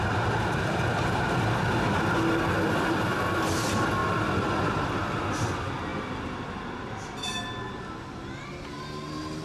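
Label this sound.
tram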